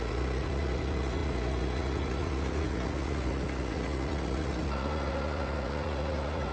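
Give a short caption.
Woodland Mills portable bandsaw mill running, its Kohler gas engine steady while the band blade cuts poplar boards to width.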